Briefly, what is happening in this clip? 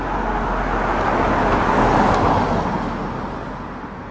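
A road vehicle passing by.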